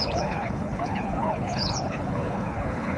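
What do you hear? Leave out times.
A flock of waterbirds calling continuously: many short calls that rise and fall in pitch, overlapping one another, with thinner high-pitched calls mixed in.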